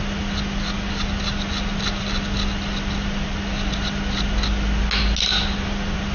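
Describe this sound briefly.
Light metallic clicks and scrapes of a small machined aluminium part being handled against the steel milling machine table and vise.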